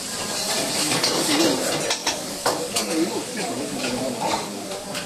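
Food sizzling in a wok on a commercial burner while a metal ladle stirs it, with scattered short metallic knocks of the ladle against the pan.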